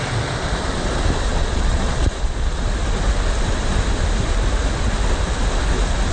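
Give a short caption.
Shallow river water rushing and splashing over rocks in a riffle: a loud, steady rush.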